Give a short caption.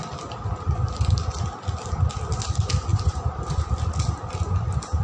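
Hands pressing and dabbing a clear plastic sheet over glued tissue paper on an MDF board: irregular crinkling of the plastic with soft, dull taps from the palms.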